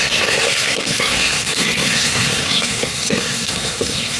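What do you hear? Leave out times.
Sliced onions sizzling in hot oil in a clay pot, with frequent sharp crackles, as they are stirred with a steel spatula.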